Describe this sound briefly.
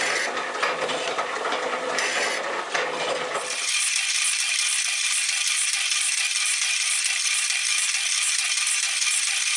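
Metal shaper running.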